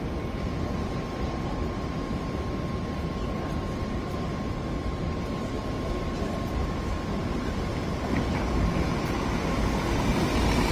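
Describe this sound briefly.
City street ambience.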